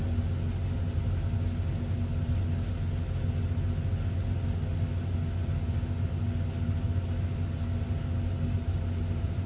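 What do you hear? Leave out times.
Sumitomo hydraulic excavator's diesel engine idling steadily, heard from the operator's cab.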